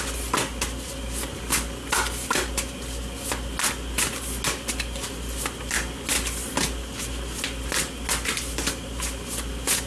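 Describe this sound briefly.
A deck of large tarot cards being shuffled by hand, overhand.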